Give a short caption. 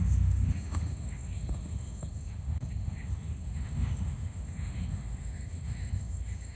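Insects trilling in a steady high buzz.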